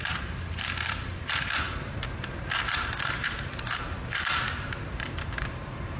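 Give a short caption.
A Rubik's cube being turned by hand: irregular quick plastic clicks and clacks as its layers rotate, coming in short runs.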